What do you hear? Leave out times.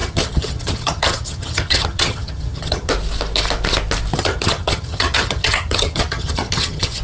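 Tarot cards being shuffled and drawn by hand: a dense, continuous run of quick card clicks and rustles.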